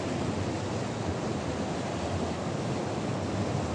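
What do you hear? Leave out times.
Fast mountain river rushing over rocks, a steady loud roar of whitewater rapids close by.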